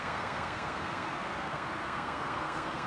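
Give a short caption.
Jet engines of a Japan Airlines Boeing 787 Dreamliner (GEnx turbofans) running steadily as the airliner sits lined up on the runway for takeoff, heard from a distance as an even rushing hum.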